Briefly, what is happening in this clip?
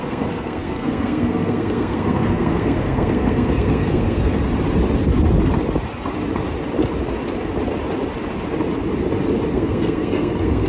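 Double-deck Transilien commuter train, a locomotive-hauled push-pull set, running past on the station approach tracks: a steady low rumble of wheels on rail.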